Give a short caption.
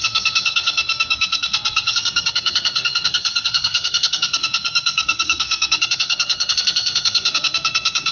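Oriental dollarbird (tengkek buto) giving its long cackling call, ngekek panjang: a rapid, unbroken stream of harsh pulses at a slightly wavering pitch.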